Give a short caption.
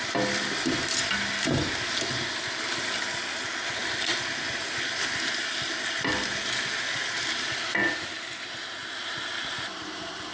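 Savoy cabbage sizzling in a pot while it is stirred with a wooden spoon.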